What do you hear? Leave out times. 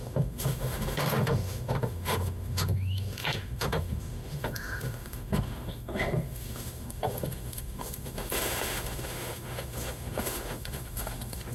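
Heavy battery cables being moved around by hand in a metal battery compartment, with scattered knocks and clinks.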